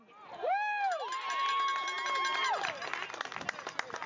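A spectator's loud cheering yell: a short rising-and-falling shout, then one long held shout lasting about a second and a half, with crowd cheering and sharp clap-like clicks around it.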